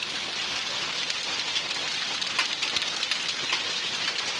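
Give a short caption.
Heavy rain mixed with hail pelting down on roofs and ground: a dense, steady hiss full of sharp ticks from hailstones striking.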